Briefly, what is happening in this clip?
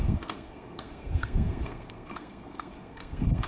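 Glass pump oil sprayer misting cooking oil over french fries in an air fryer basket.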